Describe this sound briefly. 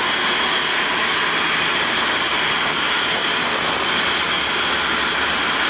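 Airbus A350-900's Rolls-Royce Trent XWB engines running at taxi power: a loud, steady rushing hiss with a faint whine.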